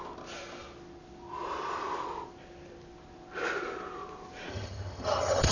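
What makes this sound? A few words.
breathing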